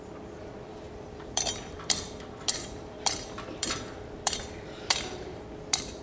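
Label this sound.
thurible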